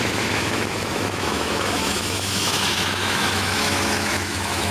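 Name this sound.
aircraft engine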